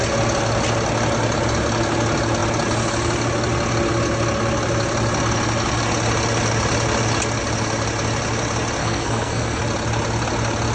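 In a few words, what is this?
truck engine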